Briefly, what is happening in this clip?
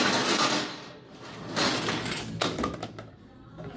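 Bottles and cans clattering through a recycling sorting machine's stainless-steel chute and conveyor and dropping into plastic bins, in several separate bursts.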